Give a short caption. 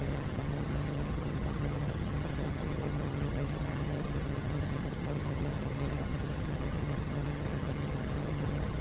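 British Rail Class 33 locomotive's Sulzer eight-cylinder diesel engine running with a steady drone, heard from inside the driving cab.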